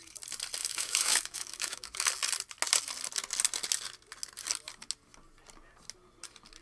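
Foil wrapper of a Panini Playbook football card pack crinkling and rustling as it is opened and the cards are slid out. The crinkling eases off after about four seconds, leaving a few soft taps as the cards are squared.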